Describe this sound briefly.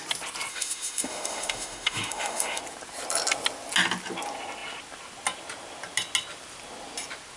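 Metal clinks, taps and knocks as a magnetron is handled and lifted out of a dismantled microwave oven's sheet-metal housing.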